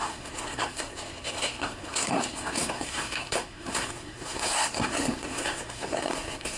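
Small cardboard box being opened by hand: flaps pulled apart and handled with irregular cardboard cracks, scrapes and rustles, the sharpest crack about two seconds in.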